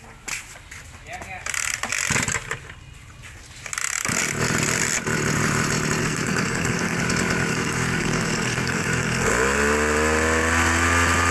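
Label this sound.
brush cutter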